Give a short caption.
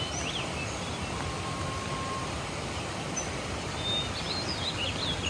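Wild birds chirping and singing in short scattered phrases over a steady rushing noise of water.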